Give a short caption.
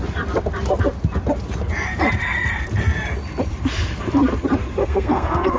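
Chickens clucking, with a rooster crowing.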